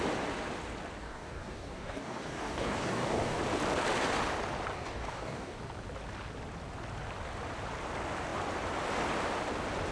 At the beach, Sound of the waves
Zoom H6+ Rode NT4
福建省, Mainland - Taiwan Border, 14 October 2014